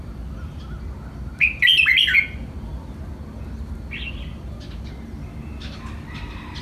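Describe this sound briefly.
Red-whiskered bulbul singing.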